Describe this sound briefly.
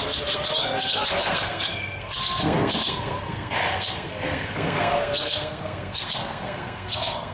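Barn swallows calling.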